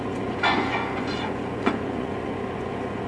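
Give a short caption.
Railway track maintenance motor car's engine idling steadily.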